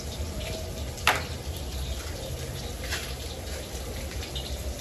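Onion, garlic and pepper frying in hot oil in a pot over a wood fire: a steady sizzle, with a single sharp clink about a second in.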